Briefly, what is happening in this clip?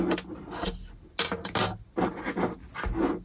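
A plastic headset and its braided cable being handled and set down on a table.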